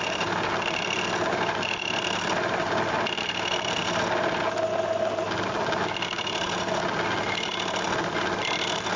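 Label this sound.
lathe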